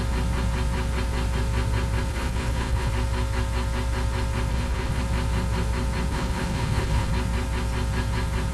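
Steady low electrical or machine hum with a fixed tone and a fast, even pulsing over it: constant room equipment noise.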